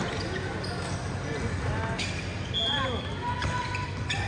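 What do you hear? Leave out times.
A basketball game on a hardwood gym court: a ball bouncing and short sharp strikes through the play, with players' and onlookers' voices calling out over a steady low hum.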